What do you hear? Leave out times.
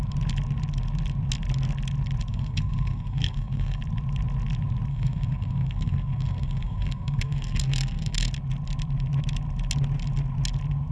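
Road bicycle riding at speed: a steady low rumble of wind buffeting the bike-mounted camera's microphone and tyre noise on asphalt, with scattered light clicks and rattles from the bike.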